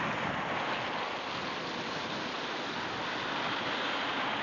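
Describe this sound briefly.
Steady road noise of a car driving on a wet, flooded road, mostly tyre hiss on the water, with some wind on the microphone.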